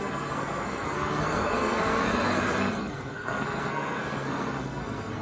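Engine of a large Caterpillar forklift running steadily as the machine drives and turns.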